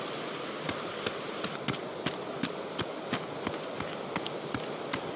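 A metal-bladed hand digging tool chopping into loose soil in quick repeated strikes, about three a second, starting about half a second in, over a steady hiss.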